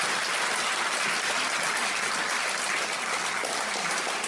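Audience applauding, a dense patter of many hands clapping that slowly fades.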